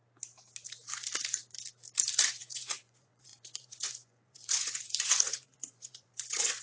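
Foil wrapper of a 2015-16 Upper Deck Series 2 hockey card pack crinkling and tearing as it is pulled open by hand, in two spells of short crackles: one about half a second in, the other about four seconds in.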